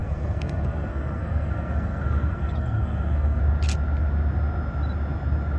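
Steady low rumble of distant road traffic from a nearby highway, with a single short sharp click about four seconds in.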